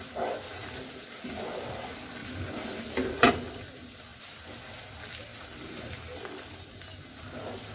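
Wooden spoon stirring thick watermelon halwa round a nonstick pan, with faint sizzling. The halwa is at its finished stage, pulling away from the pan as one mass instead of sticking. A single sharp tap about three seconds in.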